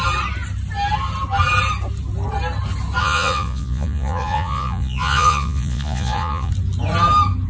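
Newborn puppies crying: short, high-pitched squeals and whimpers, some sliding down in pitch, repeating about once a second. A steady low hum runs underneath.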